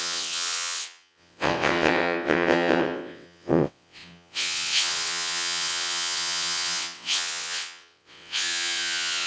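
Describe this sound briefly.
Cordless drill-driver drilling pilot holes and driving screws into hardwood, in about ten short bursts. The motor whine rises at each start and in the longer runs sinks in pitch as it takes the load.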